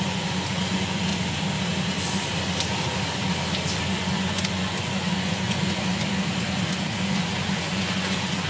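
Commercial gas range burners under earthenware ttukbaegi pots making a steady low rumble, with the samgyetang broth boiling and giving faint scattered pops.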